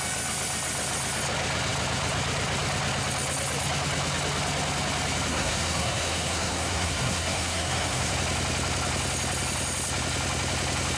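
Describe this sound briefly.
Band sawmill running steadily, its blade sawing through a crooked teak log: a steady machine hum under a broad hiss.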